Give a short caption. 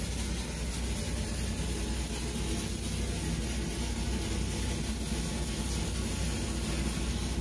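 Stick-welding arc from a 6010 electrode running a downhill root pass on steel pipe, a steady arc noise that does not break. A steady engine drone runs underneath.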